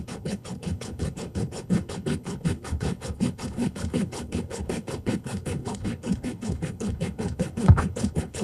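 Hacksaw blade cutting through the plastic cap of a mop head in quick, even strokes, several a second, with one louder knock near the end.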